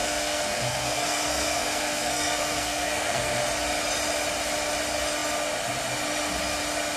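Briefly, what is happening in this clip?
Steady whirring hiss of an electric motor-driven machine, with a constant hum underneath.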